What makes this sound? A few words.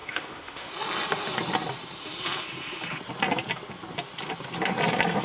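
running water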